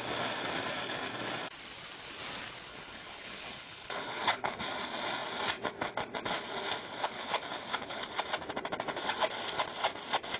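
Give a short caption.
Arc of a Seibi Eagle EG-M100Li battery-powered flux-core welder welding at full voltage.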